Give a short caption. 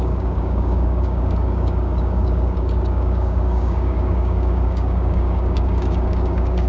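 Boat engine running with a steady low hum and droning tones.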